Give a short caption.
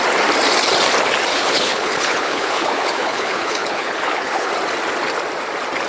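River water flowing steadily around a floating tube, in a stretch of rapids and rocks.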